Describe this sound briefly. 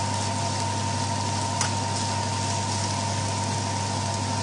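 Mushrooms and onions sizzling in a non-stick frying pan as they are stirred with a metal utensil, with a few light clicks of the utensil against the pan, over a steady low hum.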